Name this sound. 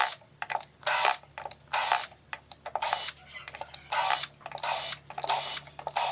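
cordless drill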